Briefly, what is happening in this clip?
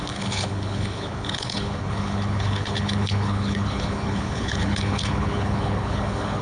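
Knife blade shaving wild cherry wood: a string of short scraping cuts at irregular intervals.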